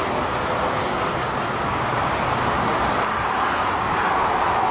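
Steady jet engine noise from a taxiing Airbus A380 on its Rolls-Royce Trent 900 engines at low taxi thrust: a constant hum with a hiss on top. The hiss drops away a little about three seconds in.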